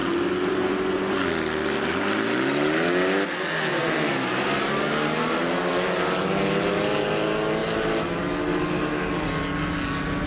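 Several bilcross saloon cars' engines revving hard together as they leave the start and accelerate away, their pitches dipping and climbing over one another as they run up through the gears.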